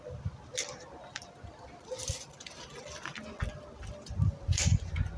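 Hand pruning shears snipping thin peach branches: a couple of sharp snips, about half a second in and again near the end, with low bumps from handling around the second one.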